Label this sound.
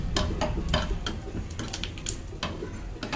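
spoon stirring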